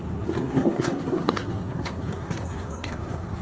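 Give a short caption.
Footsteps on a gritty dirt path littered with dry leaves: irregular crunches and clicks under a steady low background.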